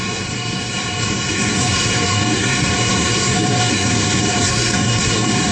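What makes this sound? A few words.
freight train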